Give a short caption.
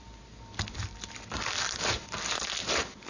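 Hands squishing, poking and stretching a thick, fluffy speckled slime, which gives off clusters of short crackles and small pops.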